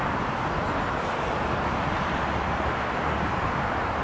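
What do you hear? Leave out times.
Jet engines of a Boeing 737-700 Business Jet, CFM56-7 turbofans, at takeoff power as the aircraft lifts off and climbs away, making a steady rushing noise.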